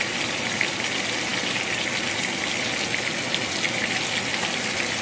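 Chopped onions and green bell peppers sizzling steadily in hot oil in a frying pan, with faint scattered crackles.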